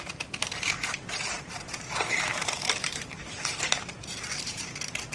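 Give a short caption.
Scissors snipping through paper in many short, irregular cuts, with the paper rustling as it is turned.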